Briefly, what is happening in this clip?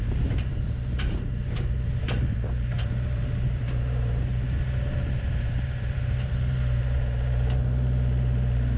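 Volvo ECR88 midi excavator's diesel engine running steadily while the upper structure slews and the boom, arm and bucket are worked on the hydraulics. Scattered short clicks and knocks from the working gear sound over the engine.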